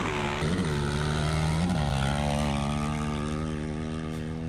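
Two sport ATV engines running hard at full throttle as they race off the line in a dirt drag race. The pitch swoops up and down twice in the first couple of seconds, then holds steady at high revs.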